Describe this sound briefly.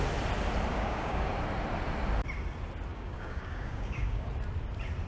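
City street ambience: a steady low traffic hum.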